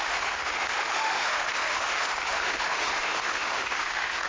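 Studio audience applauding steadily, beginning to die down near the end.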